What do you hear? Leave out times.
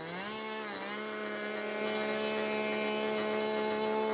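O.S. .46 glow engine of a radio-controlled model airplane running at high revs in flight.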